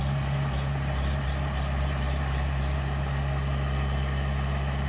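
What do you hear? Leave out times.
Heavy construction machinery's diesel engine running steadily with a low hum.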